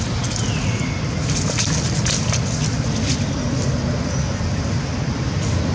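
Outdoor ambience: a steady low rumble, with a few sharp crackles of dry leaves about two seconds in.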